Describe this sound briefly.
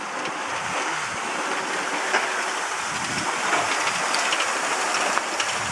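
Prototype buoyancy engine running with its water pump: a steady rushing, water-like noise with scattered light ticks.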